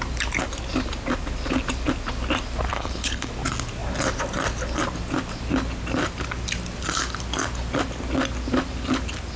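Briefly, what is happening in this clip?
Close-up mouth sounds of a person chewing crunchy shredded green mango salad.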